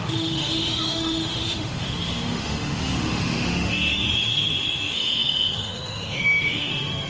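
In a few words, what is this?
traffic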